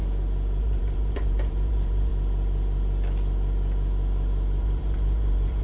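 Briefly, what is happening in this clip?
Small CNC-converted lathe's spindle spinning down.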